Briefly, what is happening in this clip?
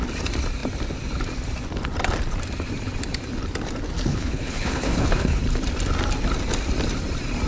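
Mountain bike rolling along dry, leaf-covered dirt singletrack: tyre noise over leaves and dirt with frequent short rattles and knocks from the bike over roots and bumps, over a steady low rumble.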